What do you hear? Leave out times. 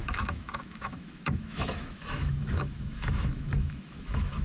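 Hand screwdriver tightening the screw of a face-guard clip on a plastic batting helmet: scattered small clicks and taps of metal and plastic, over a low steady rumble.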